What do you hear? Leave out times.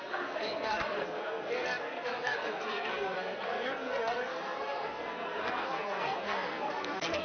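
Many people talking at once in a crowded bar: loud, steady overlapping chatter with no single voice standing out.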